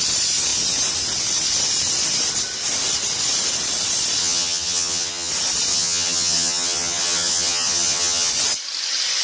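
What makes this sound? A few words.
angle grinder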